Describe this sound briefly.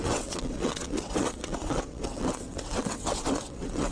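Soft freezer frost being chewed and bitten, a rapid, continuous run of crisp crunches and crackles.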